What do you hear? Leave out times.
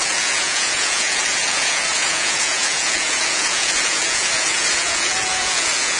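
Heavy storm rain pouring down hard in a steady, dense hiss.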